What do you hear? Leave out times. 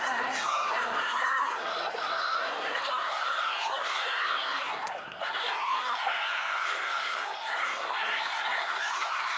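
Soccer crowd cheering and shouting, with many long yells over one another, as a goal is scored. The cheering drops out briefly at a few edits.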